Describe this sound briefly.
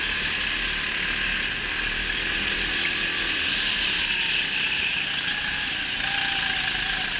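Go-kart driven on a track.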